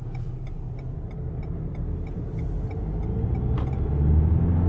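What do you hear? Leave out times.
Inside the cabin of a Renault Espace: low engine and tyre rumble as the car slows through a turn.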